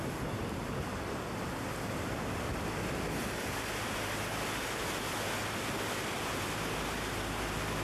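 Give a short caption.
Canal tour boat underway.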